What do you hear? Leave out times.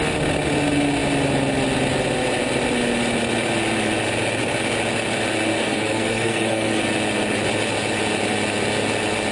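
Rotax two-stroke kart engine at racing speed, heard from the driver's seat.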